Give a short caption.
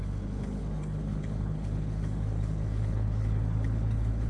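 Car driving along a paved road: steady engine and tyre noise, shifting slightly in pitch as the speed changes.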